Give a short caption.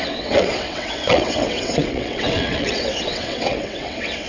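Radio-controlled off-road race cars running on a clay track, their motors whining up and down as they speed up and slow down. There are sharp knocks now and then.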